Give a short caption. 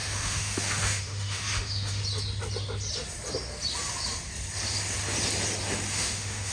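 Elephant feeding on cut grass, its trunk gathering and handling the bundles with scattered soft rustles and knocks.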